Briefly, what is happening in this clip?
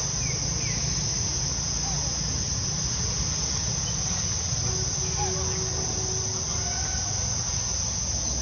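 Steady, high-pitched chorus of insects, droning without a break.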